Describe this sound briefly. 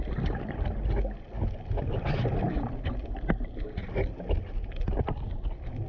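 Underwater sound of a scuba dive picked up through a camera housing: a continuous low rumble of water movement and exhaled bubbles.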